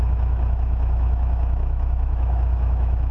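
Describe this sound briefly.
Fishing boat's engine running steadily.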